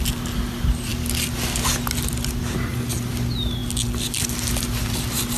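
Fillet knife slicing a rock bass fillet off the skin against a plastic cutting board: faint, scattered scratching and small clicks over a low steady hum.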